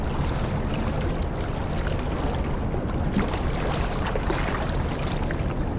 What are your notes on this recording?
Long recording of the sound of the River Thames with river traffic and aircraft sounds. Recorded from Island Gardens on the Isle of Dogs 3.06.18. on Zoom H5 with external shotgun microphone by Jamie McCarthy